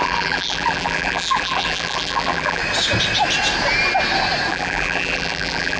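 Frogs and insects calling together: short chirps scattered throughout over a steady high trill, with bursts of rapid clicking pulses in the first half.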